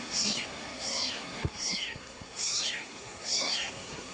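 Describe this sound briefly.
Kittens mewing.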